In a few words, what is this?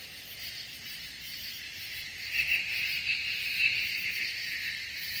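insects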